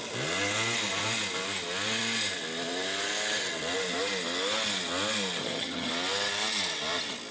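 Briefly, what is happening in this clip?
Yamaha dirt bike engine revving up and down over and over as the rider works the bike up a steep dirt slope.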